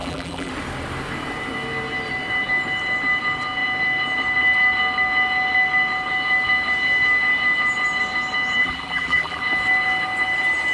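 Dutch level-crossing warning bells start ringing about one and a half seconds in and keep up a rapid, steady, high ringing, getting louder by about four and a half seconds in: the signal that a train is approaching and the half-barriers are coming down. Road-traffic noise is heard before the bells start.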